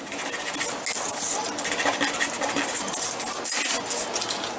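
Paper rustling as a sheet covered in painted masking tape is handled and lifted off a craft mat, with a few sharp crackles.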